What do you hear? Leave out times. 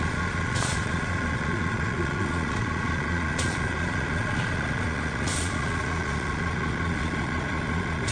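Air compressor running steadily, with short sharp hisses of compressed air at irregular intervals as air is fed to a Strandbeest in place of wind.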